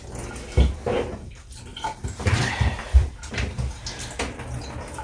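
Water dripping and splashing in a bathtub around a freshly rinsed wet dog, with a few soft knocks.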